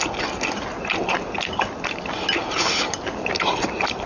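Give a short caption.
Close-miked eating sounds: a man biting and chewing food, with many short crunches and clicks.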